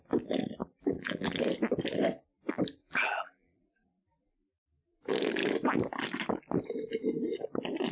Sound effects > Human sounds and actions
I chug some sparkling water very loudly out of a can. Loud burp at the end. I did not clean it up, I leave that to you to do in your preferred method! Recorded from my H1essential Handy Recorder
can, swallow, cola, coke, water, chugging, drink, sparkiling, chug, sip, soda, potion